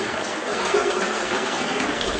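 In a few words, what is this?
stream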